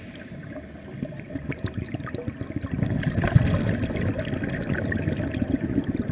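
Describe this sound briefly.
A scuba diver's regulator breathing, heard underwater through a camera housing.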